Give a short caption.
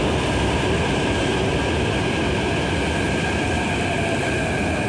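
São Paulo Metro Line 5-Lilás train running past close along the platform: a loud, steady rumble of wheels on rail.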